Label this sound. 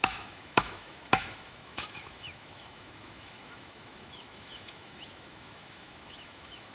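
chopping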